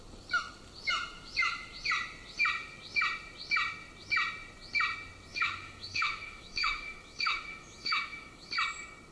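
Golden eagle giving a long series of short yelps, about two a second, each note dropping in pitch.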